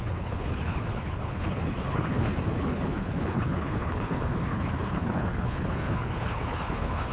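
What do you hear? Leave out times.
Wind buffeting the microphone of a moving motorbike, a loud steady rush with the bike's engine and road noise running beneath it.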